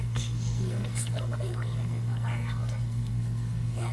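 A girl whispering or speaking very softly in short fragments, over a steady low electrical hum that is the loudest thing throughout.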